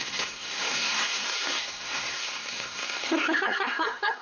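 Clear plastic bag crinkling and crackling as it is cut open and pulled apart by hand. About three seconds in a voice breaks in with short, high-pitched, repeated sounds.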